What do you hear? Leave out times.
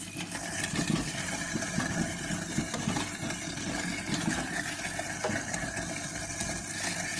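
InSinkErator Evolution 200 food waste disposer running with a steady hum, grinding food scraps pushed into the drain while tap water pours into the sink.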